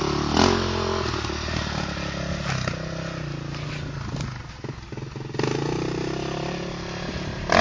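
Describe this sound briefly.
Dirt bike engines running on a motocross track, their pitch rising and falling as riders open and close the throttle.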